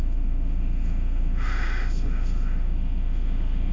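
Cabin sound of a Ford Transit 2.4 TDCi diesel van on the move: a steady low engine and road rumble, with a brief hiss about two seconds in.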